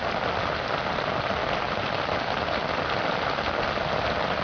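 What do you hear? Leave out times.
Steady rain falling, an even hiss of countless drops that holds the same level throughout.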